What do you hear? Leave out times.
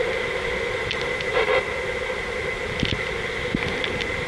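A faint steady hum with scattered sharp clicks and ticks.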